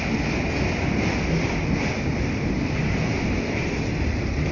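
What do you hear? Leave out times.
Freight cars rolling past close by, their wheels rumbling on the rails with a steady high squeal from the wheels.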